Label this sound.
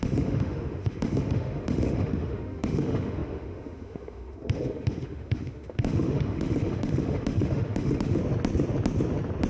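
firework cake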